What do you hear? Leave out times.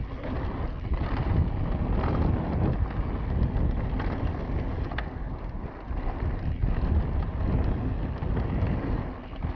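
Wind buffeting the microphone of a mountain biker's action camera, mixed with the rumble and rattle of the bike rolling fast over a dirt trail.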